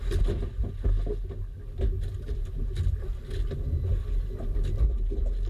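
Motorized outrigger fishing boat at sea: a steady low rumble of the boat running, with irregular knocks and splashes of water against the hull.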